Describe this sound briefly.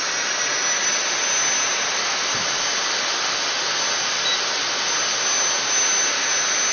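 Dyson cordless stick vacuum running at maximum power with a high-pitched whine.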